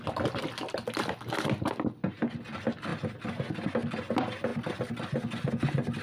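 Wooden spoon stirring a foamy soap-and-water mixture fast in a plastic basin, sloshing, with rapid clicks and knocks as it hits the basin. It stops abruptly near the end.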